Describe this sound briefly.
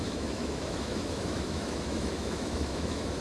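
Steady rush of water pouring over a small weir into a concrete irrigation channel, an even noise with a heavy low rumble.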